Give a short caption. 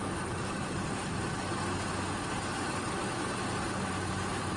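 Two Kubota DC70 combine harvesters running steadily as they cut lodged rice: an unbroken drone of their diesel engines and harvesting machinery.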